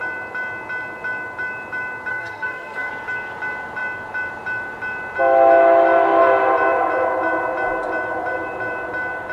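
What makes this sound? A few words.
train horn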